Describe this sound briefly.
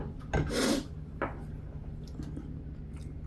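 Eating sounds: a few sharp clicks of chopsticks and a wooden spoon against a small bowl.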